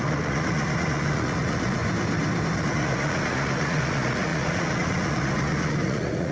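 Ford 302 (5.0 L small-block V8) in a 1994 F-150 idling steadily just after a cold start in deep cold (about minus 18), heard close to the open engine bay.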